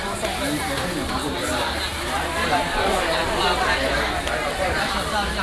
Minsheng St., Hukou Township - vendors selling voice
All kinds of vendors selling voice, walking In the Market